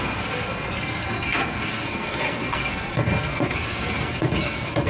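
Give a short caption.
Butcher's cleaver chopping through mutton on a chopping block.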